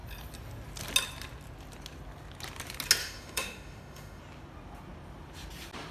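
Metal clip and fittings of a dog leash clinking as the leash is handled, with three sharp, ringing clinks spread over a few seconds.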